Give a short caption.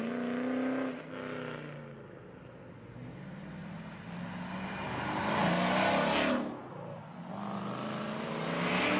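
A string of cars, Ford Mustangs among them, driving past one after another. Their engines rev up and fall back as each pulls away, about seven loud pass-bys in all.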